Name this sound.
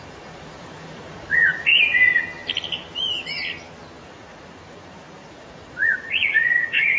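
bird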